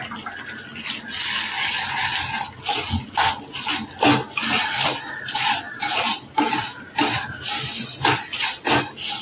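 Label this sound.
spatula stirring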